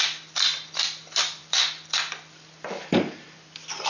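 Wooden hand-twisted seasoning mill grinding over the meat in quick, even twists, about six strokes at roughly two and a half a second, then stopping. A single thump follows about three seconds in, and a faint scrape near the end.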